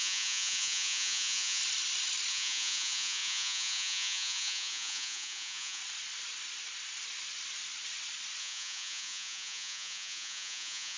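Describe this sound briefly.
TOMIX N-gauge Odakyu 4000 series model train running over a plastic truss bridge, its wheels and motor making a hissing whir.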